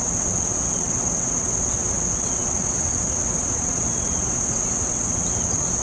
Morning ambient sounds recorded from atop bluff overlooking rapids in Meramec River.